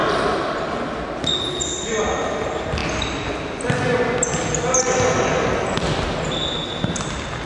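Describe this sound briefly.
Futsal ball being kicked and bouncing on a wooden sports-hall floor, many short knocks echoing in a large hall, with players' shouts and calls over the play.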